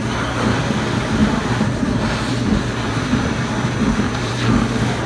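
Build-A-Bear stuffing machine's blower running steadily, blowing fiberfill through the nozzle into a plush monkey: a rush of air over a low hum.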